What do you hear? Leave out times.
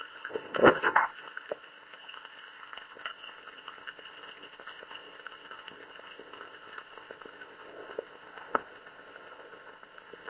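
Underwater sound picked up by a camera in the water.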